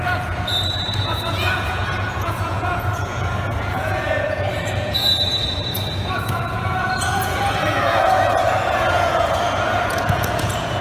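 Futsal ball being kicked and bouncing on a hard indoor court, with players and spectators shouting, echoing in a large hall.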